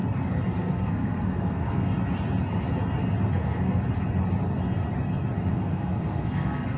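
Steady low rumble of airport apron noise, with no distinct events.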